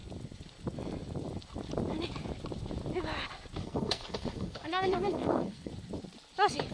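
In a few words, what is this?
vocal calls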